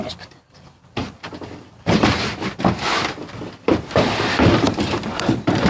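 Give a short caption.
Close rustling and handling noise as people move about on a wooden playset deck, with scattered sharp clicks and knocks.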